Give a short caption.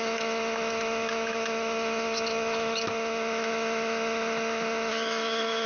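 Steady hum of a Transit tilt-and-slide recovery truck's hydraulic pump running while the bed is tilted and a car is unloaded, with scattered clicks and knocks.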